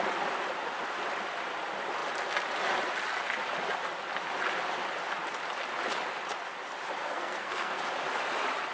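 Small waves lapping and splashing against a stone harbour quay: a steady wash of water that swells and eases irregularly, with faint little splashes.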